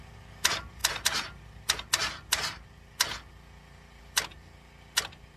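Sharp, irregular clicks, about ten of them, as a big-block Chevy V8 with its spark plugs out is turned over by hand to bring a cylinder's exhaust valve to just opening for a valve-lash check.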